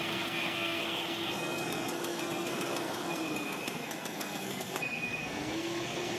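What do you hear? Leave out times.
Fire engine's pump and motor running under load with a loud steady rush.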